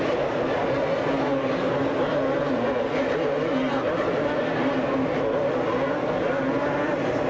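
A pack of two-stroke motocross bikes racing, several engines running hard at once in a steady, dense mix of engine notes.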